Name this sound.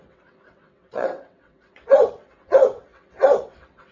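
dog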